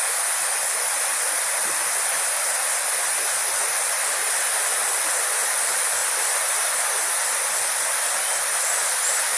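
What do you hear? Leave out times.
Steady outdoor ambience: a constant rushing hiss with a high, even insect buzz over it. No machinery is running.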